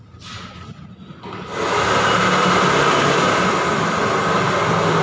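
A steady rushing noise, like moving air, starts abruptly about one and a half seconds in and holds evenly, after a short softer rush about half a second in.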